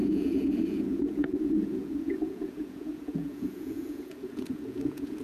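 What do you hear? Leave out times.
Scuba diving heard underwater through a camera housing: a steady low rushing.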